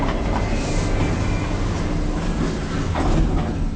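Escalator running with a steady low hum and rumble, and a single louder knock about three seconds in.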